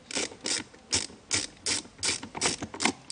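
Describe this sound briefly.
Ratcheting handle with a 5.5 mm socket clicking as it is worked back and forth, backing out the self-tapping screws of a cabin air filter cover.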